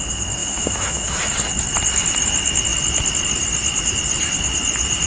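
Steady background noise with no speech: a low hum under a continuous high-pitched, fast-pulsing whine and a fainter steady tone, with a few faint clicks.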